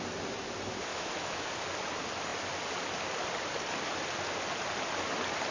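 Steady rush of water flowing over rocks in a stream, an even hiss that stays unbroken throughout.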